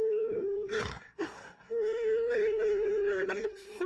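A young girl crying in two long, level-pitched wails, with a sharp gasping breath between them about a second in; she is hurt from a fall off her pony.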